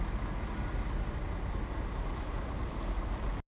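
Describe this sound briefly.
City street traffic: a steady rumble of passing vehicles.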